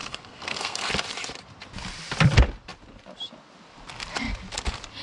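Rustling and handling noises with several knocks, the loudest knock about two and a half seconds in.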